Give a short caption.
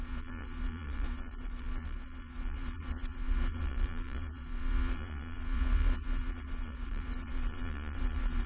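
Loud, steady electrical mains hum: a deep drone with several steady higher tones stacked above it, running unbroken.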